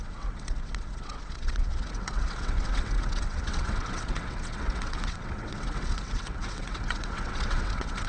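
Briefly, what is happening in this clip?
Fischer classic cross-country skis hissing and scraping as they glide along tracks in snow, with scattered clicks from pole plants, over a steady low rumble of wind on the microphone.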